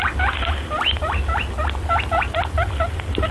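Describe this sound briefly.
Hare squeaking.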